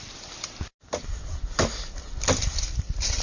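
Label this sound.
knocking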